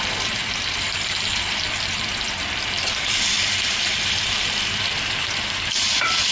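Marinated chicken cubes sizzling and crackling steadily in hot oil in a steel pan. A couple of sharp clicks come about five and a half seconds in.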